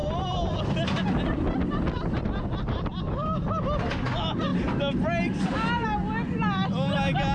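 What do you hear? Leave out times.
Heavy wind rushing over the camera microphone on a moving roller coaster, with the steady rumble of the train running on the track.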